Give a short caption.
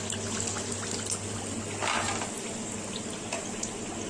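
Hot oil sizzling and crackling around namkeen pieces deep-frying in a pan, with a few sharp clatters as fried pieces are lifted out with a steel slotted spoon onto a steel plate. A low steady hum runs underneath.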